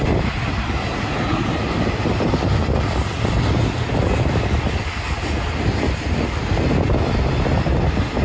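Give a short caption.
Freight train's double-stack container cars rolling past: a steady rumble of steel wheels on the rails, with occasional sharper knocks.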